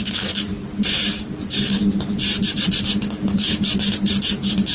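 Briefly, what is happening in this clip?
Art marker tips scratching across paper while colouring in, in runs of quick repeated strokes with short pauses between, over a low steady hum.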